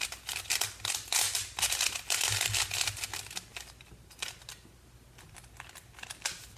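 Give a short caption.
Plastic clicking and clacking of a Z-Cube bandaged 3x3 puzzle cube being turned and scrambled by hand in quick runs of layer turns.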